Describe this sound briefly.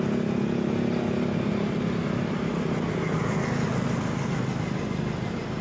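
Steady road traffic noise: engines of passing vehicles humming, swelling and fading as they go by.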